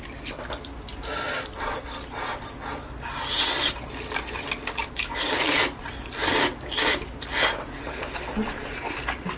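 Ramen noodles from budae-jjigae being slurped: about five short hissing slurps, the first about three and a half seconds in and the rest between five and a half and eight seconds.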